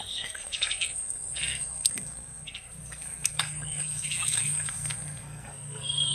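Birds chirping outdoors: short scattered calls, with a brief trill at the start and another near the end, over a steady high whine and a low hum.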